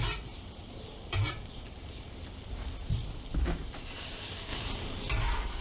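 Metal spatula scraping and knocking on a steel flat-top griddle, four sharp strikes, the last the loudest. Underneath, chopped vegetables and eggs sizzle steadily as they fry.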